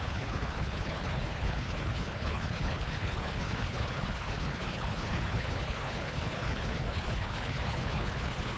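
Steady outdoor rushing noise, even throughout, with a low, fluctuating rumble beneath it.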